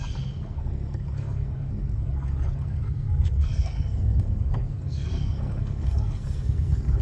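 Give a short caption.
Small aluminium boat moving under an electric trolling motor on calm water, with a steady low rumble of motor and water at the hull.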